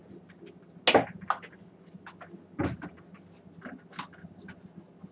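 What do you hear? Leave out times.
Irregular clicks, clinks and scrapes of metal parts and screws being handled as a projector is dismantled by hand.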